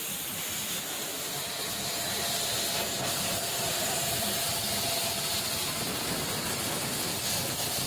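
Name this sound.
plasma cutter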